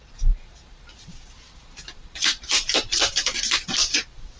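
A deck of oracle cards being shuffled by hand: a soft knock about half a second in, then a quick run of sharp card clicks lasting about two seconds.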